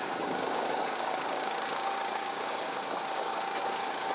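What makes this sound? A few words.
go-kart engine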